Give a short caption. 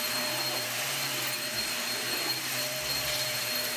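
Upright bagless vacuum cleaner running steadily on carpet with a constant motor whine.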